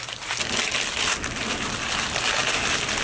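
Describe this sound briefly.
Sheet of paper crinkling and rustling as it is folded and rolled tightly around a whole stuffed fish by hand, with brief pauses between handlings.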